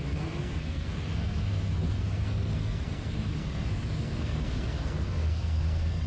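Steady low rumble of a vehicle driving on a wet road, heard from inside the cab, with a light hiss of tyres on the water; the rumble grows louder about five seconds in.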